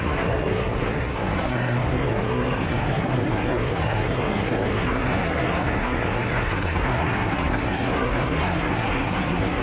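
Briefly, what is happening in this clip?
Aprilia SR 150 scooter on the move at road speed: heavy wind buffeting on the microphone over a steady low engine and road noise.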